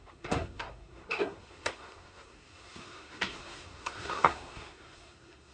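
Scattered light knocks and clicks of hand carving tools being handled and set down on a wooden bench, with alder shavings brushed across the carving; the sharpest knock comes a little after four seconds in.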